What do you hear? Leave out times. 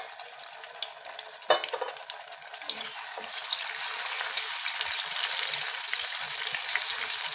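Tomato, onion and garlic paste frying in hot oil in a kadhai.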